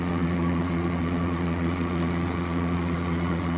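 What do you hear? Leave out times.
Rice combine harvester running steadily as it cuts standing rice: a constant engine drone with machinery hum and a thin, steady high whine over it, heard close from on board.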